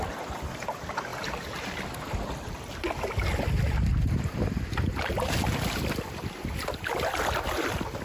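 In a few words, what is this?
paddle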